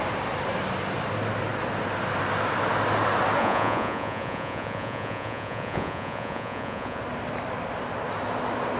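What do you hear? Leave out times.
City street traffic: cars driving past close by.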